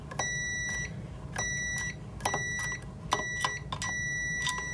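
Multimeter continuity beeper sounding in five high beeps of uneven length, each starting with a small click as the test probe touches a transformer socket contact. The beeps show continuity between the input and output sides: there is no isolation, the unit is an autotransformer.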